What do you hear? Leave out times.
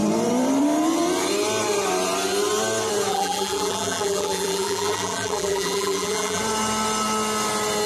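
Emulated engine sound of a four-stroke, four-cylinder 600 cc motorcycle engine, produced by the McFly system of an electric motorcycle.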